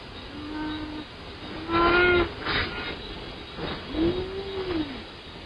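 Three drawn-out pitched calls, like an animal's. The loudest comes about halfway through, and the last one rises and then falls in pitch.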